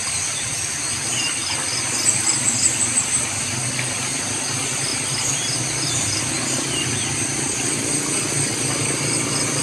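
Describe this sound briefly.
Steady rush of a muddy, swollen river, with insects chirping and buzzing in high, steady tones.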